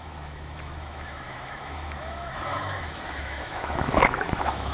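Low drone of a jet ski's engine heard muffled through a camera housing held underwater, with water sloshing around it. A short loud splash comes about four seconds in.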